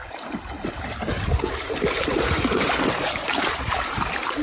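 Shallow river water splashing and sloshing as a Doberman wades through it, growing louder about one and a half seconds in as the dog comes close, over a low rumble.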